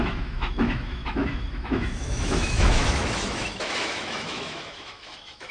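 Toy steam locomotive's chugging train sound, with puffs coming a little under twice a second over a low rumble. About two and a half seconds in it swells into a louder hissing rush, which then fades away.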